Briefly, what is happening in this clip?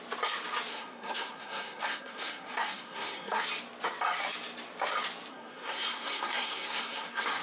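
A spoon stirring and scraping dry, uncooked rice against a metal baking pan.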